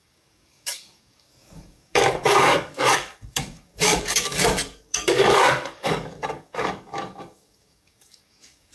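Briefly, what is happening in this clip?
A metal spatula and knife scrape against the inside of a cast iron Dutch oven as a piece of lasagna is cut and lifted out.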